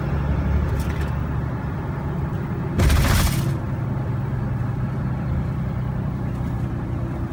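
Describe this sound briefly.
Ram 3500's 6.7 L Cummins turbo-diesel inline-six running under light load at low revs, heard from inside the cab, its pitch shifting a few times as the revs change.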